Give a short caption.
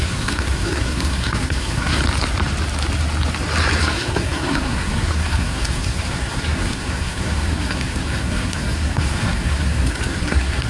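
Light rain falling on a pond: an even, steady hiss of drops on the water with scattered sharper ticks of single drops close by.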